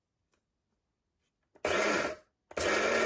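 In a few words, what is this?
spice grinder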